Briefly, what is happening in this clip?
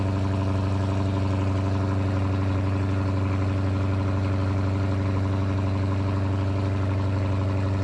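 Chrysler 300 SRT's Hemi V8 idling steadily through its exhaust on a cold start, heard close at the tailpipe.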